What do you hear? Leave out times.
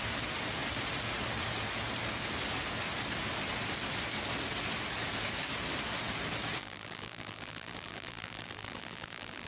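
Hail mixed with heavy rain pelting lawn, pavement and shrubs: a dense, steady hiss made of countless small impacts.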